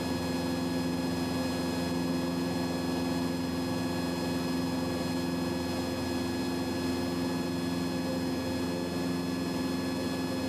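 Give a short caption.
Cessna 172's piston engine and propeller running steadily in cruise, heard inside the cabin as an even drone with several constant tones.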